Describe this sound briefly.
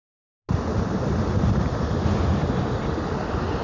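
Dead silence.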